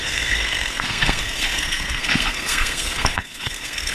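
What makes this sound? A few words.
dirt bike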